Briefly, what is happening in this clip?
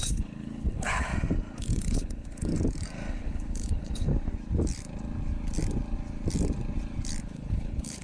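Wind buffeting the microphone.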